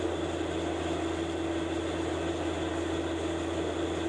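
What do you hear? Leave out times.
Borewell drilling rig running steadily, its engine and air compressor driving the drill while compressed air blasts water and rock cuttings out of the bore in a continuous loud rush.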